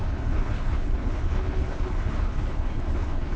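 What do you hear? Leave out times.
In-cab sound of a UTTZ-6241.01 (MAZ-203T) trolleybus driving on a snowy road: a steady low rumble of tyres and running gear.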